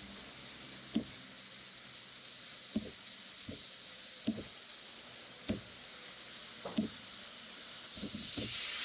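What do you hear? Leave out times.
Airbrush hissing steadily as compressed air at about 42 psi sprays paint for a fine line.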